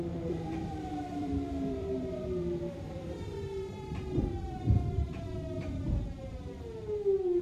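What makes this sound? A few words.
train inverter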